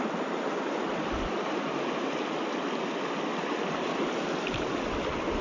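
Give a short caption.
Steady, even rush of flowing stream water, a continuous hiss with no breaks.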